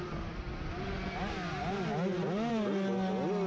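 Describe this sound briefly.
Several Jawa 50 motorcycles' small two-stroke engines running hard at high revs.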